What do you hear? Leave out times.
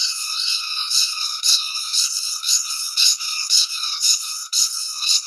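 Rubber duck squeak toys squeezed over and over.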